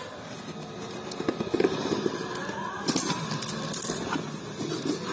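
Scissors cutting through the packing tape on a cardboard shipping box, then the taped cardboard flaps being pulled apart with crackling and tearing. There are two sharper tearing sounds about two and a half and three and a half seconds in.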